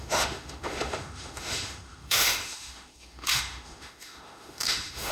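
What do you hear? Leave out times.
Fresh banana leaf crinkling and rustling as hands fold it and roll it into a wrapper, in a series of short, irregular crackles.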